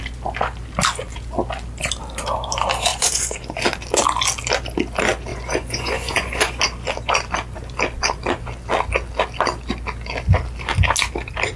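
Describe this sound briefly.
A person eating thick spicy seafood ramyun noodles: wet chewing with many small clicks, broken by about four longer slurps of noodles and broth from a large spoon.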